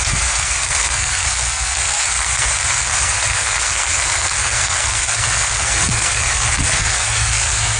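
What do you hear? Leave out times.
Steady rain falling on leaves and soil, an even hiss with a few faint drop ticks, over a low rumble on the microphone.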